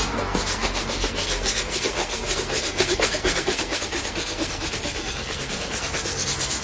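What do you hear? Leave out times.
A bristle brush scrubbed rapidly back and forth over a leather boot, making a steady rubbing.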